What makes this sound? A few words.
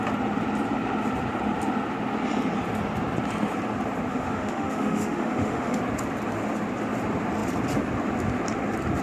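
scissors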